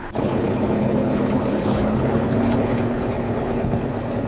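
Mazda Bongo van driving, heard from inside the cab: steady engine hum under road and tyre noise. It starts abruptly just after the start.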